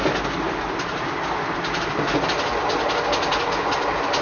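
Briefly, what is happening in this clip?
ICF passenger coach of the Garib Rath Express running on the track: a steady rumble with wind noise and wheels clacking over rail joints.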